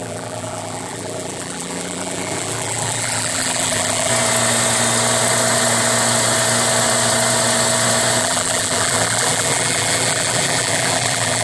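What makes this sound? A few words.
car engine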